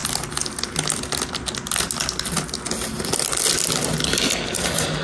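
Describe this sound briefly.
Plastic packaging crinkling in irregular crackles as a new O-ring is taken out of a carburetor rebuild kit.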